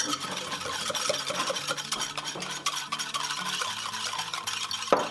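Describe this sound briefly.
Wire whisk beating a thick ketchup, brown sugar and Worcestershire sauce mixture in a mixing bowl: a steady wet scraping and swishing with the wires ticking against the bowl.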